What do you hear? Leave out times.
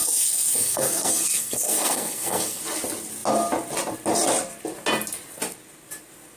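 A wooden spatula stirring and scraping thin tamarind gravy in a metal pan.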